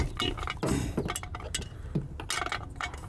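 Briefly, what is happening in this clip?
Irregular metallic clicks and clinks of a hand tool working a 10 mm bolt on an engine's intake plenum, about a dozen short ticks of varying loudness.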